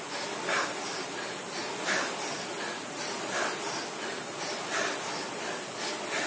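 Concept2 indoor rower's air-resistance flywheel running at speed, a steady whoosh that swells with each hard stroke, about one stroke every second and a half.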